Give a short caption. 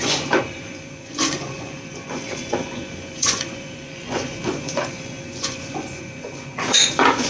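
Pieces of cut vegetables dropped by hand into an empty metal pressure cooker, landing with irregular knocks and clatters against the pot.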